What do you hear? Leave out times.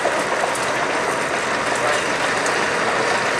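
A plastic shopping cart riding a cart escalator (Vermaport), heard from inside its basket: a loud, continuous rattling clatter with many small clicks as the cart and its wheels shake on the moving conveyor.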